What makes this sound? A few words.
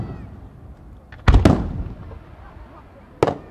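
fireworks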